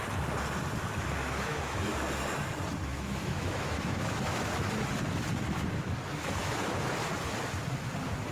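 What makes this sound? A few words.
ocean waves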